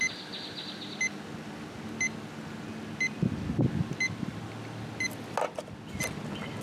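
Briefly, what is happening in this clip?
Salt-water electrode boiler fizzing and buzzing with a steady low electrical hum as about 1,880 watts of 120-volt AC passes through the brine.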